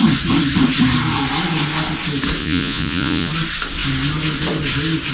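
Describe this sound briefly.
Sandpaper glued to a sanding block being rubbed by hand over a wet, primed car body panel, wet-sanding in many quick repeated strokes that make a steady hiss. A low tone that steps up and down in pitch runs underneath.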